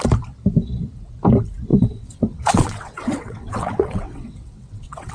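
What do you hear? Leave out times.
Oars being worked in a duck punt: frequent knocks and clicks of the oars in their oarlocks and against the hull, with water sloshing around the blades and boat.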